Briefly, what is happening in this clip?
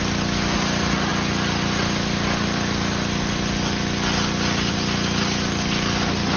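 Pressure washer running steadily: its motor and pump humming under the hiss of the water jet striking wooden deck railings.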